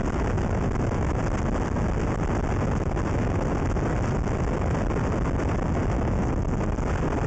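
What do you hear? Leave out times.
Loud, unbroken wind rush on the microphone of a camera mounted on a moving motorcycle.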